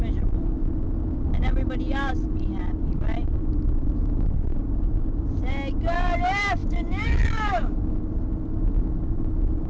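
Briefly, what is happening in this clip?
Steady road and engine noise inside a moving car's cabin: a continuous low rumble with a steady hum.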